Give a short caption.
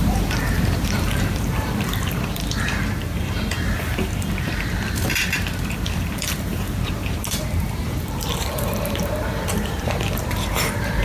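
Hand-eating sounds: soft wet chewing of rice mixed with greens and curry, and fingers mixing food on a steel plate, with scattered soft clicks and a few sharp ticks.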